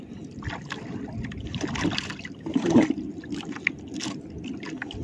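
Water lapping and sloshing against a small outrigger fishing boat, with scattered light knocks and scrapes from the fishing line being handled.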